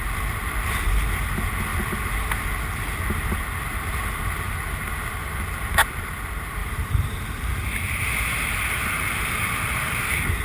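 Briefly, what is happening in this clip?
Steady rushing of airflow buffeting the microphone of a paraglider pilot's camera in flight, a low rumble with no clear tones.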